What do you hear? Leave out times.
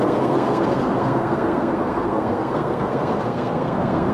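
Automatic tunnel car wash heard from inside the car's cabin: water and foam spraying onto the car and cloth brushes scrubbing over it, above a steady rumble of machinery.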